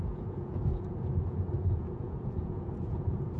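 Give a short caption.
Steady road and tyre rumble inside a moving Tesla Model 3's cabin, with a faint steady hum above it and no engine note.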